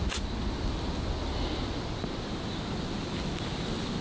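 A golf club striking a ball on a short chip shot from the rough: one sharp click about a third of a second in, over a low steady rumble.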